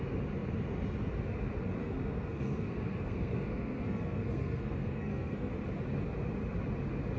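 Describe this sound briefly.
R160 subway train running through the tunnel, heard from inside the car.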